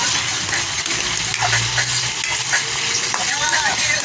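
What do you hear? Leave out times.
Potato, mushroom, onion and chili pieces sizzling steadily in hot oil in a wok while a spatula stirs them, scraping and knocking against the pan.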